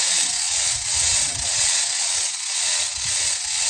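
Mikasa engine-driven piling machine running under load: a steady mechanical grinding hiss that swells and eases in a slow, regular rhythm, with scattered low knocks.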